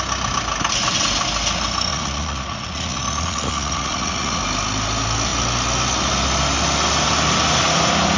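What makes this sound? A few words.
wood chipper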